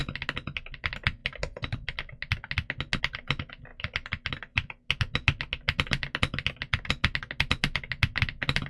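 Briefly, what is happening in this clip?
Fast, continuous typing on a Redragon Ucal Max K673 mechanical keyboard fitted with Redragon Mint Mambo linear switches and PBT MOA-profile keycaps: a dense run of rapid keystrokes, with one brief pause late on.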